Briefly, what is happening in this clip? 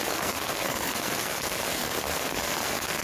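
Heavy rain falling steadily: a dense, even patter with scattered sharper drop hits.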